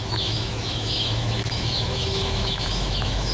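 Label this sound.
chirping animal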